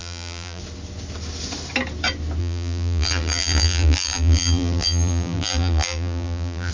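Metal lathe tooling being handled: a cluster of sharp metallic clinks and knocks, some with a brief high ring, as the drill chuck is taken off the tailstock. The clinks come over a steady low hum.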